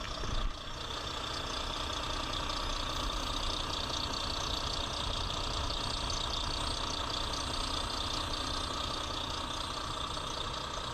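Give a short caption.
Volvo D13 425 hp inline-six diesel engine idling steadily, sold as a good runner.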